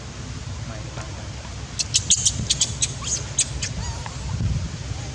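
Baby long-tailed macaque crying after being weaned off the nipple: a quick run of shrill squeaks about one and a half seconds in, then faint wavering whimpers. A steady low rumble runs underneath.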